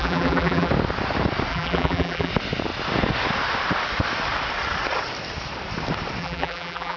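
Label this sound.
wind noise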